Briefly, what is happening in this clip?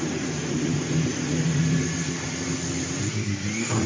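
Nissan Patrol Y61's ZD30 turbodiesel engine revving up and down repeatedly under heavy load while the lifted truck churns through deep mud, its big tyres spinning and throwing mud.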